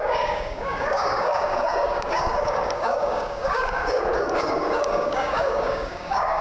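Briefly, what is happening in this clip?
Many small dogs barking and yipping at once, a dense, steady chorus of overlapping barks.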